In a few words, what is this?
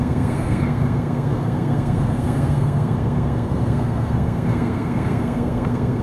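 ambience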